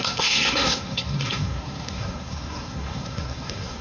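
Cooked lobsters being set down onto a bowl of fried noodles: a few light clicks and a brief rustle about half a second in, then a few faint ticks.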